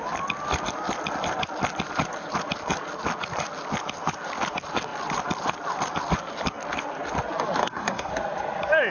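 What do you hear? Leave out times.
Body-worn camera microphone rustling and knocking as its wearer hurries along.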